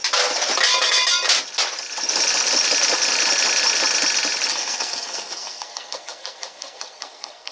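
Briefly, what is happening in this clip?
Homemade can crusher's two electric motors running steadily with a high whine.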